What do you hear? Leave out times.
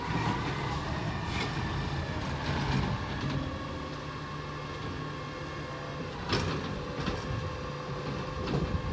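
McNeilus ZR automated side-loader garbage truck running on its Crane Carrier LET2 chassis, its engine note rising and falling several times as it works up the street.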